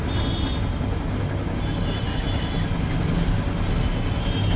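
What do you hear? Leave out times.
Belt-driven single-piston air compressor with a 0.5 hp Crompton single-phase motor running steadily.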